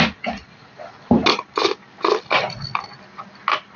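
A string of about eight short knocks and clicks with gaps between them: a small spice-grinder jar being handled and tapped to empty freshly ground spices into a ceramic dish.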